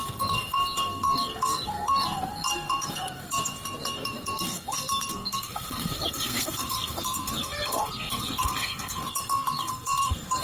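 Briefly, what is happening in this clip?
A bell on a grazing cow's neck ringing on and off, unevenly, as the cow feeds, over a fast run of repeated high chirping.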